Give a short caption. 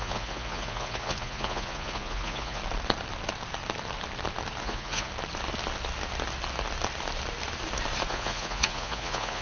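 Steady light rain with many scattered drop ticks.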